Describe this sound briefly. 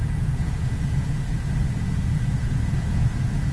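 Car driving at an even, moderate pace: a steady low rumble of engine and road noise, picked up by an onboard camera.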